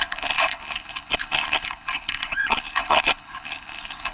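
Light, irregular knocks and clicks of a hardwood cant and a steel bar against the steel bed of a bandsaw mill as the cant is levered over, with a short squeak about two and a half seconds in.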